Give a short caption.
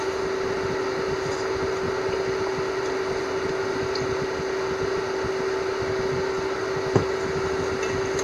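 Steady low background hum with one faint constant tone.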